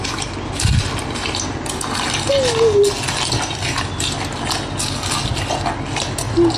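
Hands squishing and kneading slime packed with foam beads, giving a run of quick, irregular crackles and pops, with one low thump about a second in.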